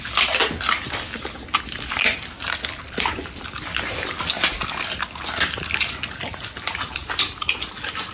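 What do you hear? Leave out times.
Norwegian Elkhounds biting and chewing raw chicken legs: irregular wet crunches and mouth clicks.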